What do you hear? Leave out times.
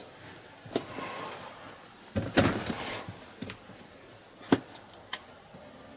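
A man climbing onto a parked ATV and settling at the handlebars: scattered knocks and clicks.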